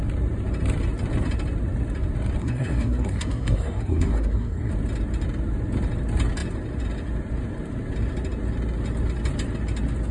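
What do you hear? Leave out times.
Car engine and tyre rumble heard from inside the moving car's cabin: a steady low drone.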